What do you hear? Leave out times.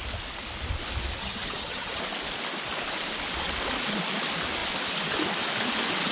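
Shallow rocky stream running over stones.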